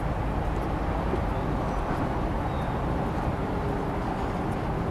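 Steady outdoor city ambience: an even low rumble of distant traffic, with a couple of faint short high chirps about two to three seconds in.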